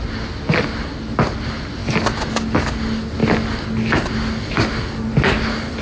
Sound effects > Human sounds and actions
Sound of Walking Steps.